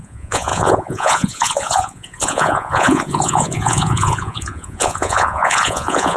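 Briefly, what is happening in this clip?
Water splashing, sloshing and dripping as a plastic toy airplane is dipped and swished by hand in muddy water to wash off the mud.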